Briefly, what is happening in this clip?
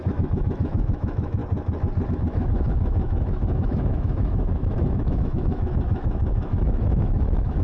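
Engine of a motorized outrigger fishing boat running steadily while under way.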